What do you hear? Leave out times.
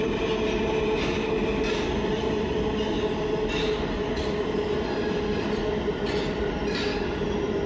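New York City subway train running on the track.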